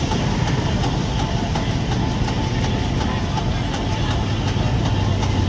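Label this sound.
crane engine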